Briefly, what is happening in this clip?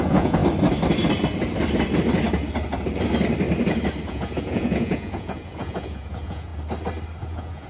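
JR Freight DF200 diesel-electric locomotive passing close, its diesel engine drone under the clatter of wheels over the rails.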